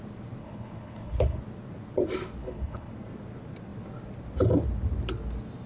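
A few light clicks and knocks of small parts handled on a tabletop: a thread-locker bottle set down and small machine screws fitted into a stepper motor and its rubber damper. The sharpest click comes about two seconds in, and another cluster comes about four and a half seconds in.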